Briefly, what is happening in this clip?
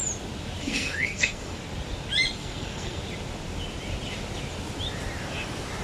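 Wild birds calling: many short, high chirps and quick downward-sliding whistles in scattered clusters, over faint low background noise.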